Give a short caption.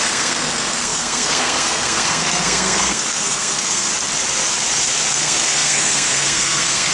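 Heavy rain pouring and floodwater rushing, a steady hiss of water that changes abruptly at several points.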